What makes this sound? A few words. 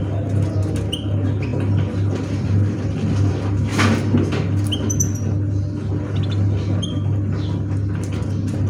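songbird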